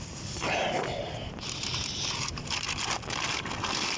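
Plastic bags rustling and crinkling as hands rummage through them.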